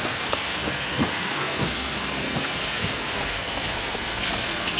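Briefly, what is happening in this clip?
Heavy rain falling steadily on a street and pavement.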